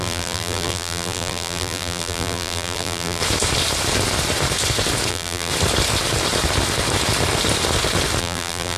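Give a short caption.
Heavy rain falling steadily on pavement and on an umbrella overhead, a dense, even patter of drops.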